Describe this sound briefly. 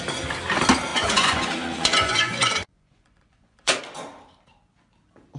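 Plates and a tall tiered serving stand clattering and crashing.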